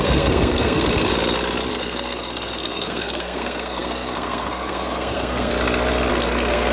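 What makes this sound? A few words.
string trimmer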